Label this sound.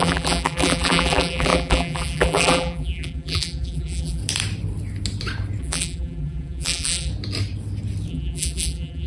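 plastic packaging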